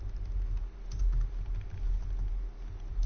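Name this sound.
keyboard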